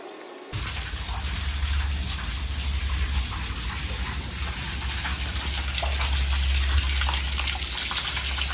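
Pond water gushing from the end of a pump's drain hose and splashing onto patio pavers, with a steady low rumble underneath. The rush starts abruptly about half a second in.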